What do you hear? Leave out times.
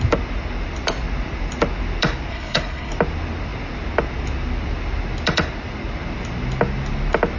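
Irregular sharp clicks, sometimes in quick pairs, from moves being made in a fast online chess game: computer mouse clicks and the chess site's piece-move sounds.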